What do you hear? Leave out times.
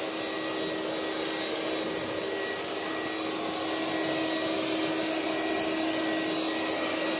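Vacuum cleaners running steadily on carpet: a red tub vacuum, a backpack vacuum and a canister vacuum with a long hose, their motors making a constant whine over the rush of suction.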